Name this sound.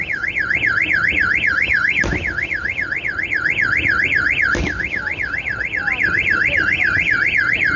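car alarm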